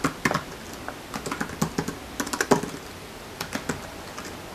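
Typing on a computer keyboard: short irregular runs of key clicks with brief pauses between them.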